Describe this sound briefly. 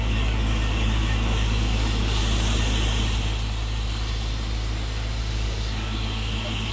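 Steady rumble of traffic on an elevated city expressway, with a constant low machine hum underneath.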